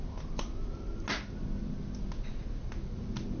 My Dining Room, Reading, UK - lighting a fire
The first time a fire has been lit in the dining room for a few years; it was a bit smoky but very nice to see flames in the grate and to feel briefly connected to the old soundscape of this house - the pre-central-heating soundscape. Mixed with 2015 police sirens.